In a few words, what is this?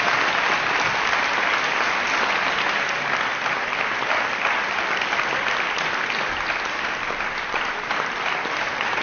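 applause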